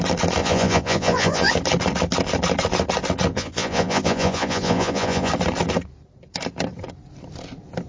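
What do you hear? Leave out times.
Ratchet wrench turning a nut down a threaded steel rod through a steel plate on a wooden beam.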